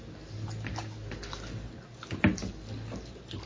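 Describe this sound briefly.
Close-miked eating by hand: chewing and smacking of a mouthful of rice, with a low pulsing rumble and several sharp clicks. The wet squish of fingers mixing rice with curry on a plastic plate comes in between.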